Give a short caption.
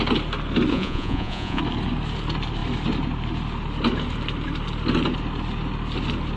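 Compact farm tractor engine running steadily as it pulls a rear-mounted rotary tiller through tall grass.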